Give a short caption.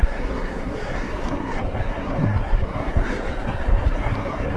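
Wind buffeting the microphone of a handlebar-mounted camera on a moving e-bike, a loud steady rumble, with a few short knocks as the bike rides over the road.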